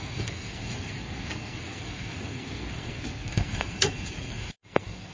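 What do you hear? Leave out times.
Flower pitha batter on an iron mould frying in hot oil in a steel wok, sizzling steadily, with a few sharp clinks of metal utensils against the wok.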